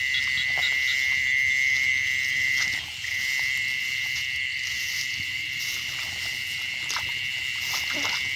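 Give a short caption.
Night chorus of frogs and crickets.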